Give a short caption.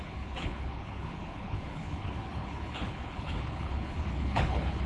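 Akechi Railway diesel railcar drawing into the platform, growing louder, with scattered clicks.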